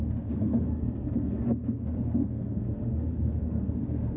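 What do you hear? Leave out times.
Shonan Monorail 5600-series suspended monorail car running along its track beam, heard from the front cab: a steady low rumble from the car and its rubber-tyred bogies.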